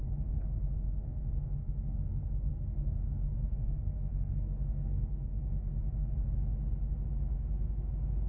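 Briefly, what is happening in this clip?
Scania truck's diesel engine running steadily, a deep drone heard from inside the cab.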